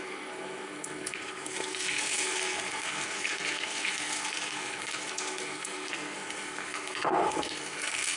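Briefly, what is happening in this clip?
Food sizzling in oil in a rectangular nonstick frying pan, with light clicks of chopsticks against the pan as the pieces are turned and lifted out.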